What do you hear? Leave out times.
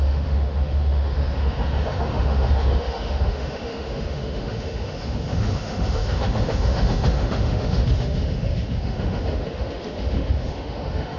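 Freight train cars (autoracks, a tank car and covered hoppers) rolling past close by: a steady rumble of steel wheels on rail with the clickety-clack of wheels over rail joints.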